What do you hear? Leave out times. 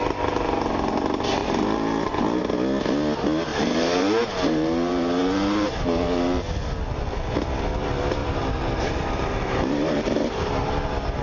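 Two-stroke dirt bike engine revving up and down as the throttle is rolled on and off while riding a trail.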